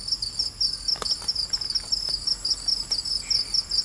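Night chorus of crickets: a fast, even chirping, about five pulses a second, over a steadier high trill. A few faint clicks sound through it.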